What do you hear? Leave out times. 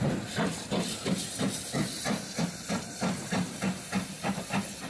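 BR Standard Class 7 'Britannia' 4-6-2 steam locomotive no. 70013 working slowly along, its exhaust chuffing in an even beat with steam hiss.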